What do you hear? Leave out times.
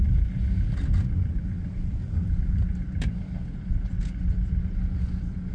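Low, steady engine rumble of an idling vehicle, with a few faint sharp clicks.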